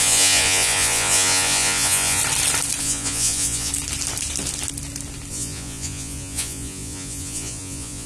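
Dosa batter sizzling on a hot tava just after being poured and spread. The hiss is strongest at first and dies down over about three seconds to a quieter sizzle with scattered pops and crackles as the dosa sets.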